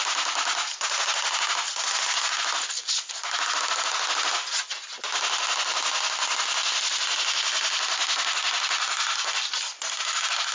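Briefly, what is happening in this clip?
Hand hammer and dolly rapidly striking the edge of a sheet-steel body panel, rolling the edge over into a flange. The blows come very fast in long runs, broken by a few brief pauses.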